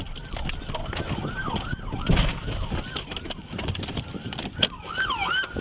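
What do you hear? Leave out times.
Police car siren yelping in quick repeated rising sweeps.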